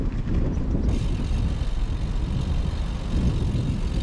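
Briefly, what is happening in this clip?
Riding sound of a loaded touring bicycle: wind on the microphone over a heavy low rumble of tyres on the road, with many small clicks and rattles.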